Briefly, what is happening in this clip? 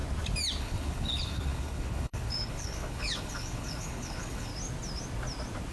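Rose-ringed parakeets calling.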